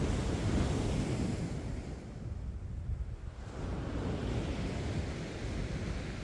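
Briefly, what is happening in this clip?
Waves breaking and washing up a shingle beach, with wind rumbling on the microphone.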